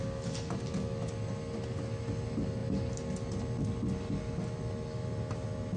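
Chip brush dabbing epoxy resin into fiberglass cloth on a fiberglass cowl: scattered soft taps and scrapes over a steady hum.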